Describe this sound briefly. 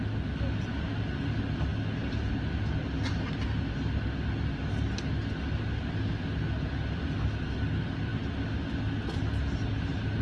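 Steady cabin noise of an airliner taxiing, heard from inside the cabin: the jet engines at low power give a low, even hum with a thin steady whine above it. A few faint clicks are heard now and then.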